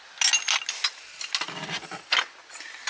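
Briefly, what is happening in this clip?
Ceramic salt and pepper shakers clinking and knocking against each other as a hand rummages through a box of them, in a scatter of irregular light clicks.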